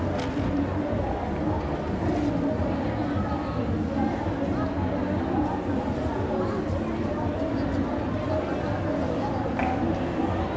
Mariscal Sucre, Saquisilí, Equador - Mercado Indígena de Saquisili - Indigenous Market of Saquisili
Caminhada pelo Mercado Indígena de Saquisili, Equador.
Hike through the Indigenous Market of Saquisili, Ecuador.
Gravador Tascam DR-05.
Tascam recorder DR-05.
Saquisilí, Ecuador, 11 April, ~09:00